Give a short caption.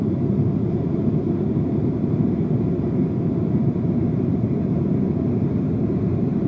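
Steady low rushing noise inside a jet airliner's cabin, the engines and airflow running without change.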